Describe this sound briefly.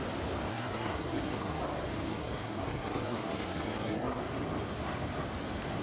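Twin-engine widebody jet airliner climbing out after takeoff and passing overhead: the steady, loud roar of its jet engines at climb power.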